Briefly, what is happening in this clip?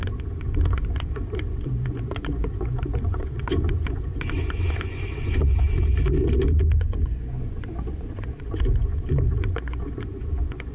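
Heavy rain pattering on an aluminium fishing boat and rain gear, with gusty low rumble on the microphone and many small drop taps.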